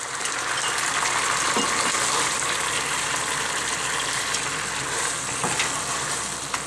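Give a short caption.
Cubes of firm tofu and sliced long green onion sizzling in a frying pan of bubbling dashi sauce.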